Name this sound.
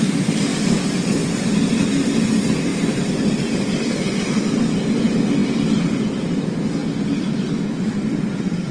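steam train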